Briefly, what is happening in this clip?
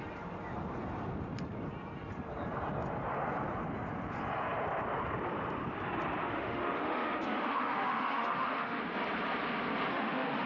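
A formation of CF-18 Hornet fighter jets flying over.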